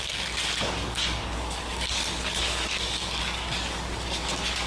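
Bible pages being leafed through and rustling as the passage is looked up: a scatter of soft, irregular paper crackles over a low steady hum.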